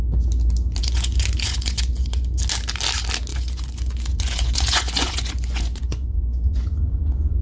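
Hands tearing open the foil wrapper of a Panini Mosaic basketball card cello pack. It crinkles and rips from about half a second in until near the end, after a few light clicks of cards being handled.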